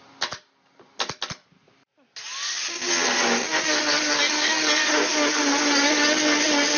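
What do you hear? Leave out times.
A few sharp shots from a pneumatic nail gun.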